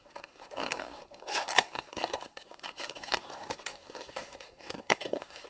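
Cardboard box of a diecast model airliner being handled and opened: irregular rustling and scraping of the packaging with many sharp clicks.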